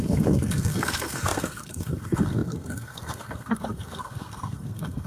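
Seawater splashing and dripping off a wire-mesh fish trap as it is hauled up out of the sea, with a few knocks. The splashing is loudest at the start and eases off after a couple of seconds.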